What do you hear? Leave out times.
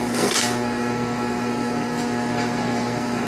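A steady low electrical hum with a few short clicks and rustles.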